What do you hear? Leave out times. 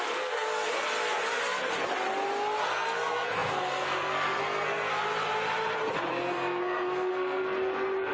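Whipple-supercharged 2003 Ford Mustang SVT Cobra with a manual gearbox making a full-throttle quarter-mile drag pass, its 4.6-litre modular V8 climbing in pitch through each gear and dropping back at every shift.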